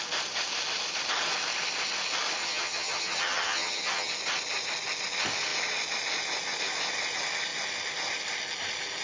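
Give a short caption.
Gas brazing torch flame burning steadily on a bronze cymbal during silver brazing.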